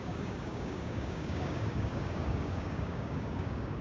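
Sea surf breaking and washing over the rocks, a steady rushing noise, with wind rumbling on the microphone.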